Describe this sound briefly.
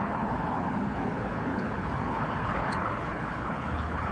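A passing vehicle.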